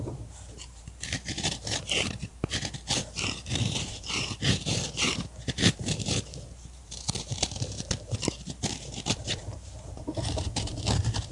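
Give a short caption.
A knife cutting and scraping into a block of pressed powder, which crunches and crumbles into loose powder. A couple of single crunches come first.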